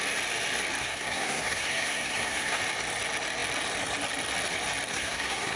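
Electric blender running steadily at full speed, grinding chili peppers: a loud, dense, even whirring that cuts off just after the end.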